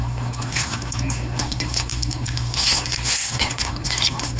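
Foil trading-card pack wrapper crinkling and rustling in the hands, with two louder crackling bursts about three and three and a half seconds in.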